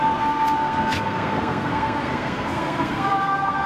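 Steady drone of workshop machinery with several whining tones that shift pitch near the start and about three seconds in, with two short metallic clicks within the first second or so.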